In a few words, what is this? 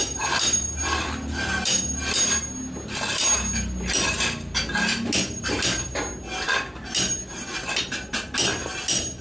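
hammer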